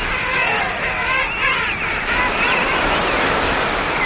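Surf washing steadily, with many king penguins calling over it, their overlapping calls rising and falling in pitch.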